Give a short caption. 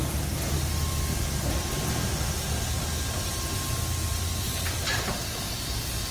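Mark VII touch-free car wash gantry spraying pre-soak as it travels along its rail: a steady hiss of spray over the low hum of its pumps and drive.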